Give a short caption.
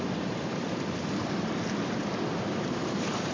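Fast, churning river current below a dam spillway, rushing steadily.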